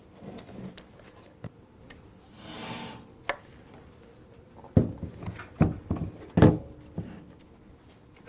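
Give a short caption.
Small clicks, taps and rustles of a screwdriver working speaker-wire terminals and of wires being handled.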